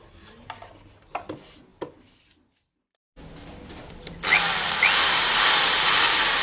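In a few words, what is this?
electric drill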